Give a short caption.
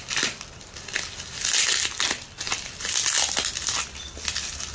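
Plastic bubble wrap being crinkled and pulled open by hand: irregular rustling with many sharp crackles.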